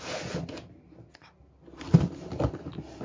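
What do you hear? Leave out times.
Corrugated cardboard shipping box being opened and handled by hand.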